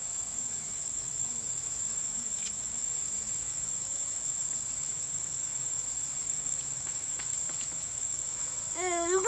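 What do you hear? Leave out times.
Steady high-pitched drone of forest insects.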